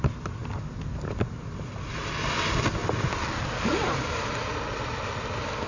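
Ground fountain firework spraying sparks, with a steady hiss that starts about one and a half seconds in.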